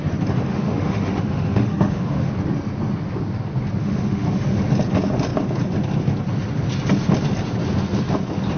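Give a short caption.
A small steel roller coaster's train running along its track, heard from on board: a steady, loud wheel rumble with constant clatter and rattling.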